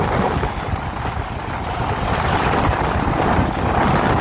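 Small ocean waves breaking and washing up the sand, a steady hiss of surf that swells a little later on, with wind rumbling on the microphone.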